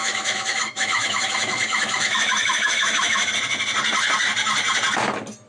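Hand hacksaw cutting a clamped workpiece with steady back-and-forth strokes, pausing briefly about a second in. The sawing stops a little over five seconds in with a sharp knock.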